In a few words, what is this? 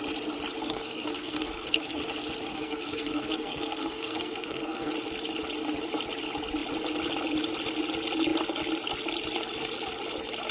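pouring water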